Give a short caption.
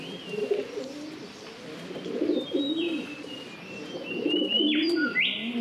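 Wood pigeon cooing in repeated low phrases.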